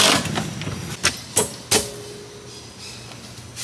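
Cordless impact driver hammering a fastener through vinyl siding into the wall-mount bracket, cutting off a fraction of a second in. It is followed by three sharp clicks, about a second to two seconds in.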